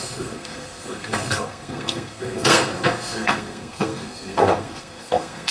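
Several sharp clicks and knocks in a small room, the loudest nearly three seconds in, over faint room noise.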